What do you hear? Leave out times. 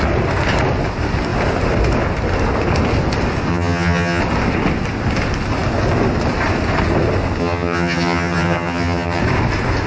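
Steady, rain-like hiss of water jetting from a pole-and-line fishing boat's hull sprinklers and pattering onto the sea, over a low rumble from the moving boat. Scattered short knocks and splashes stand out here and there.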